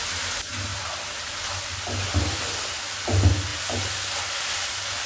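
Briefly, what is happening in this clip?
Grated-carrot halwa sizzling in a nonstick wok on medium flame while a wooden spatula stirs it. Soft knocks of the spatula against the pan come a few times.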